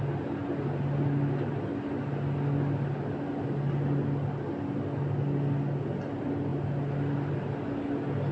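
Jeans-factory pressing machinery running: a loud steady mechanical noise with a low hum that pulses on and off at an even pace, a little slower than once a second.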